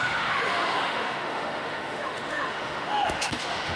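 Volleyball rally in an indoor arena: a steady murmur of the crowd, with two sharp smacks of the ball being struck about three and a half seconds in.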